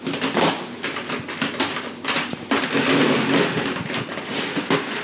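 A wooden puzzle piece knocking and tapping against a wooden peg puzzle board and plastic tabletop as a toddler tries to fit it in place. There are a few sharp knocks: about half a second in, near the middle and near the end.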